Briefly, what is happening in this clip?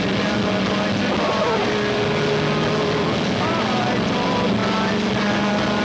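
Pickup truck engine running under load as it tows a mattress rider through shallow water.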